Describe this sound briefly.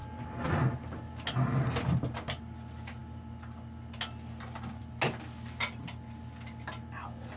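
Handling noises.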